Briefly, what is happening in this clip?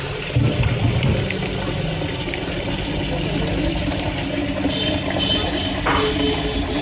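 Steady rushing, water-like noise with a low hum underneath. Over it come a few separate light knocks and clicks as tablets are dropped into a stainless steel mug and a plastic cup.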